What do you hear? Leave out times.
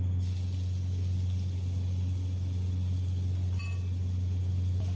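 Steady low machine hum of a commercial kitchen range.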